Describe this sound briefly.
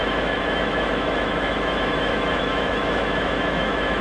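A train running steadily: a low drone with several steady whining tones that hold their pitch.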